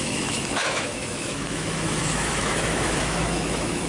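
Vehicle engine running steadily, with a short clack about a second in.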